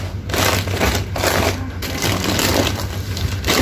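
Plastic-wrapped packs of disposable face masks crinkling and rustling as they are picked up and moved around by hand, with a few sharper crackles about a second in and near the end.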